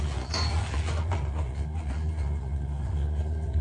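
A few light clicks and taps of a steel ruler and pen being handled on cardboard, over a steady low hum.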